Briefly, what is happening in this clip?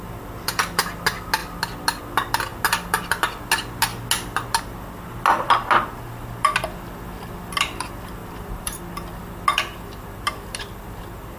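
Metal spoon and fork clinking against a ceramic dish while tossing diced raw milkfish and onions for kinilaw.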